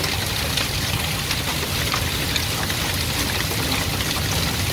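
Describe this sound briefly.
Hail and heavy rain pelting a deck and walkway: a dense patter of small hits over a steady hiss.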